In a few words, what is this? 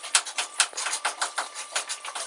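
hammer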